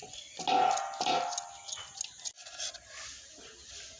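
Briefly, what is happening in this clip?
Aluminium bowl and knife knocking against a steel plate.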